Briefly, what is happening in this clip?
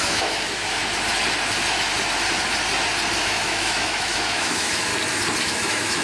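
Automatic flip-top cap assembling machine running at high speed: a steady, dense mechanical clatter with a hiss.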